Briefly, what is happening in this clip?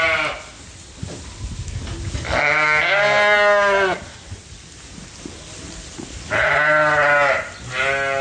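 Sheep bleating.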